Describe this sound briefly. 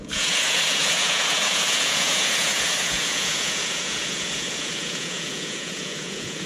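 Wine poured from a bottle into a hot frying pan of browned meat on a gas-canister camping stove.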